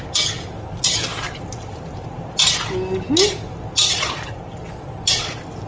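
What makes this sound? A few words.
stirring spoon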